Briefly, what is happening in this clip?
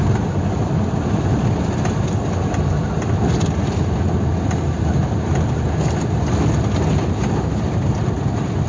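Steady low rumble of a car driving on an unpaved gravel road, engine and tyre noise heard from inside the cabin.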